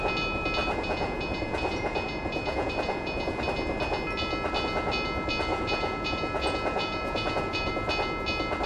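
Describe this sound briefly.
Railroad crossing bell ringing rapidly and steadily while trains pass, over the rumble and clickety-clack of train wheels on the rails.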